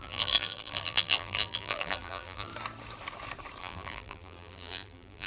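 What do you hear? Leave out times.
Hand-spun plastic Play-Doh crinkle-cut fry cutter.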